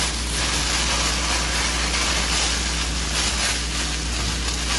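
Chicken wings deep-frying in hot grease: a steady sizzle with light crackles, over a low steady hum.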